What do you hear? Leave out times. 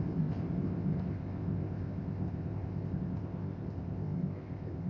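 Passenger train running at speed, heard from inside the car: a steady rumble with a low hum under it and a few light clicks.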